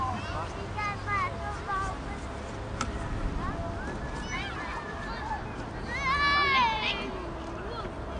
berlin, volkspark am weinberg - winter evening
winter evenig, snow, children and parents sledging in the dark